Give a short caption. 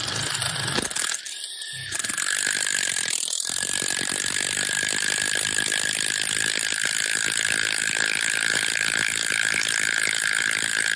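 A power tool running steadily with a constant whine and fast clicking.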